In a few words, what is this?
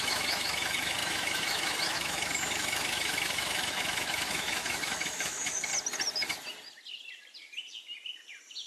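electric motor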